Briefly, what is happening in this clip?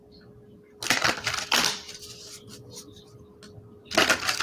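A tarot deck being shuffled by hand.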